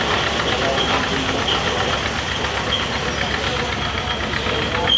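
Steam engine powering a sawmill, running steadily with a fast, even beat and a thin high tone over it, while the mill turns over idle with no log being cut.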